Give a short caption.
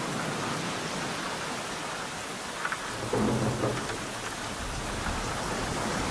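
Steady rain with thunder.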